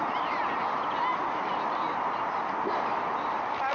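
Steady outdoor noise with a few faint, distant shouted calls.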